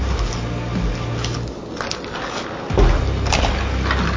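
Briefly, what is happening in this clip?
Handling noise of fast-food packaging: cardboard burger boxes and plastic drink cups being picked up, opened and set down on the table, giving scattered sharp clicks and short rustles over a low steady hum.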